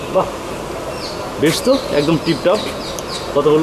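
A man's voice speaking in short phrases through the second half, over a steady background hum.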